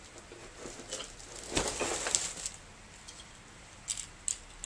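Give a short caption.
Cardboard and plastic packaging being handled, cut and pulled away: irregular rustling and crinkling with scattered clicks and scrapes.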